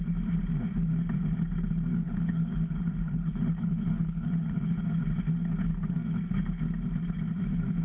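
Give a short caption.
Super DN ice boat's runners skating over hard lake ice at speed, carried through the hull to the onboard camera as a loud, steady low hum over a rough rumble.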